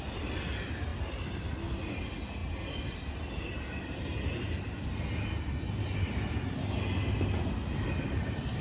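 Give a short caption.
Freight train cars loaded with double-stacked containers and highway trailers rolling steadily past, a low rumble of steel wheels on rail. A high, slightly wavering squeal from the wheels runs over it.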